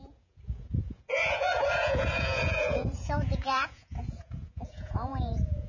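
A rooster crowing once, starting about one and a half seconds in and lasting about two seconds.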